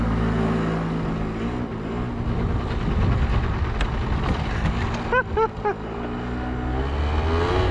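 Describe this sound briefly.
Small 49cc two-stroke scooter engine (Yamaha Zuma YW50) running as the scooter is ridden, the pitch falling and rising again with the throttle.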